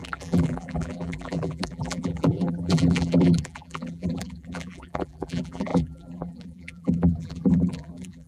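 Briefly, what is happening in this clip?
Water lapping and slapping against the hull of a small fishing boat.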